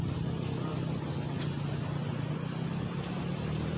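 ATV (quad bike) engines running steadily, a low even engine note with no clear revving.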